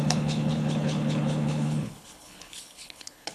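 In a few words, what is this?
construction noise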